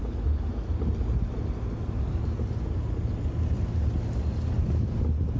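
Wind buffeting the microphone of a roof-mounted camera on a moving car, a steady low rumble mixed with the car's tyre and road noise.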